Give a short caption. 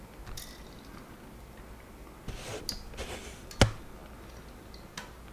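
Light metallic clicks and scrapes of hand work on a dial-indicator setup as it is loosened on the exhaust cam follower.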